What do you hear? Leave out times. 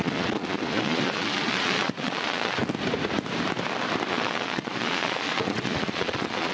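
Fireworks display: a dense, unbroken rattle of rapid bangs and crackles, with many sharp reports standing out.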